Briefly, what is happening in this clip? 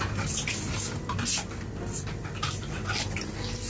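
Small dog panting in short, breathy, irregular puffs close by.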